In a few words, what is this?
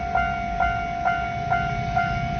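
crossing bell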